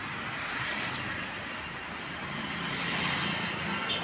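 Street traffic noise: a steady wash of passing vehicles, with an engine hum swelling slightly after the middle.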